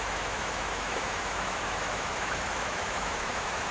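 A steady, even hiss with a faint click or two.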